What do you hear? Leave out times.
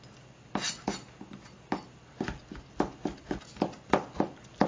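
Kitchen knife slicing rehydrated shiitake mushrooms into thin strips on a plastic cutting board.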